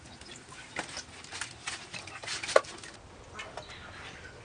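Light, scattered clicks and knocks from bowls and kitchen utensils being handled, the sharpest one a little under three seconds in, then a quieter stretch.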